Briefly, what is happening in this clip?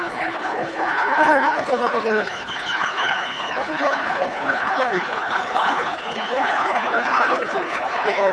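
Many voices at once: spectators and players on the sidelines shouting and cheering encouragement, overlapping and steady throughout.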